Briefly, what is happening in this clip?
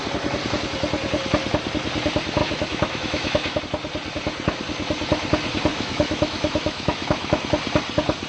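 A portable circular sawmill's diesel engine runs steadily with rapid firing pulses while the circular saw blade rips a mahogany log lengthwise.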